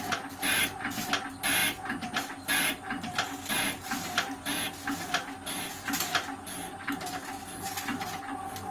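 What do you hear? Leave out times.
Elliott 10M metal shaper running.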